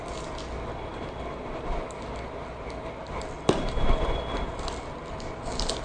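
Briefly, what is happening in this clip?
Packing tape being picked at and peeled off a corrugated cardboard box, tearing away the cardboard's top paper layer.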